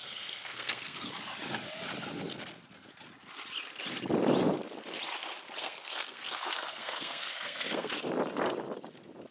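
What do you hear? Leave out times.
Traxxas Slash 4x4 VXL radio-controlled truck's brushless electric drivetrain running, with tyres scrabbling on gravel and loose dirt as it drives and climbs a dirt bank.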